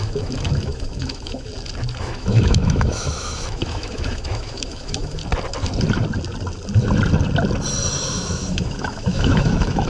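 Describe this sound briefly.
Underwater sound of a scuba diver breathing through a regulator.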